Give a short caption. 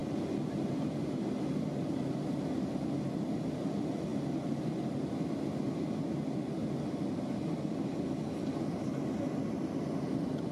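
Steady cabin noise of a Boeing 757-28A in flight, heard from a seat over the wing: the even, deep drone of its Rolls-Royce RB211 engines and the airflow past the fuselage.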